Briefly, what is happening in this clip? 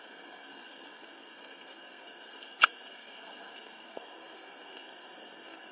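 Outdoor background ambience: a steady low hiss with a few faint bird chirps.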